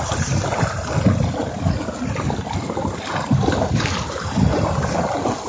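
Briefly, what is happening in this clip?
Wind gusting on the microphone over water washing and splashing along the hull of a small sailboat under way.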